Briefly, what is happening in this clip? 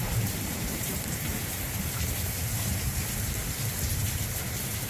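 Heavy rain pouring steadily in a thunderstorm.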